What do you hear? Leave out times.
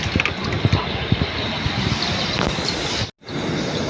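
Water scooped with a plastic mug from a bucket and poured onto the soil of potted plants: faint pouring, trickling and dripping, with a couple of sharp clicks.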